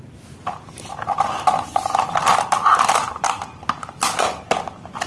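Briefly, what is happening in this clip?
Glass marbles rolling down a wooden zigzag marble slope, clicking against each other and the wood, in several runs of clatter with quiet gaps between.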